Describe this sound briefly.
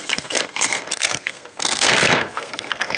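A paper envelope torn open and a greeting card handled: crinkling, rustling paper.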